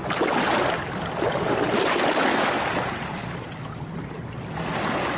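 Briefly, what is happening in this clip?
Small dog barking four short, sharp yips.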